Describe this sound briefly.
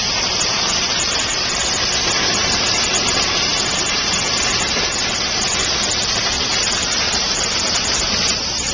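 Hypertherm plasma cutter on a CNC table cutting metal plate: a loud, steady, harsh hiss from the torch's arc and compressed-air flow.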